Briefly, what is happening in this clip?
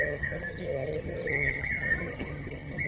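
Birds calling with short, repeated arching chirps, over overlapping distant voices and a low background rumble.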